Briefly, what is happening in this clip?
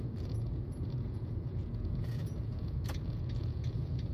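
Road noise inside a moving car.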